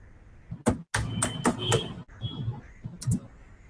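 Computer keyboard being typed on: a string of sharp, uneven key clicks in small groups with short pauses between them.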